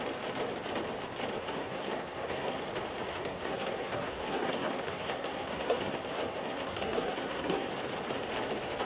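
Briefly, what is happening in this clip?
Rain pattering steadily on a car's roof and windshield, heard from inside the closed cabin, with a few louder single drop ticks now and then.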